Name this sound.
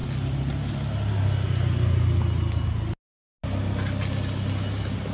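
engine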